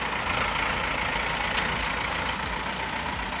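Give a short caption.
Farm tractor engine running steadily as the tractor drives off.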